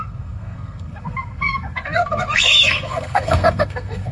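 A turkey gobbles once, a loud, rapid, rattling call starting about two and a half seconds in and lasting a second or so.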